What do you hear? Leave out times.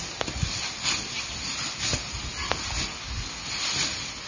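Ripe rice stalks rustling as they are gathered and cut by hand with a sickle.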